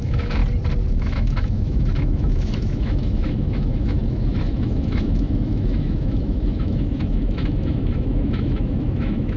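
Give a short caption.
Loud, steady low rumble in the cabin of an Airbus A330 on the ground, typical of the landing roll.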